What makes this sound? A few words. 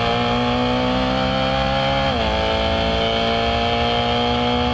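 car exhaust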